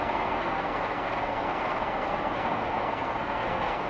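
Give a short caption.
Diesel locomotive engine running steadily as it moves slowly through the station with a train of coaches.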